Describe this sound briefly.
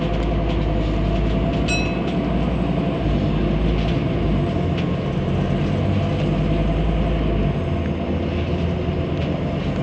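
Scania N230UD double-decker bus's five-cylinder diesel engine and drivetrain, heard from the upper deck while the bus is under way.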